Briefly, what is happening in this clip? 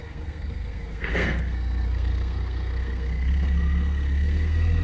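A heavy vehicle's engine running steadily and changing pace, with a reversing alarm beeping in two stretches and a few sharp knocks, during loading of an apple truck.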